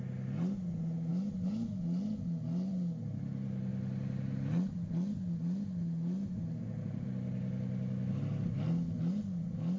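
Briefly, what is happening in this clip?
Lamborghini Diablo VT's V12 engine idling, blipped repeatedly on the throttle so the note rises and falls, sometimes in quick runs of several blips.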